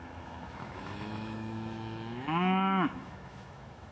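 Highland cow mooing: one long moo that starts low and steady, then rises in pitch and grows loud for its last half-second before breaking off.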